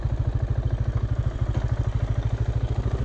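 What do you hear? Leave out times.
KTM Duke motorcycle engine running as the bike is ridden.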